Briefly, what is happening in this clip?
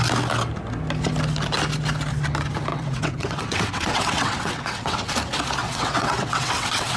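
Stiff black cardstock being folded, creased and pressed flat by hand: continuous paper rustling and crinkling with many short sharp clicks of the card.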